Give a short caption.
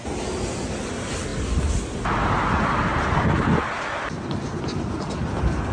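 Outdoor city ambience.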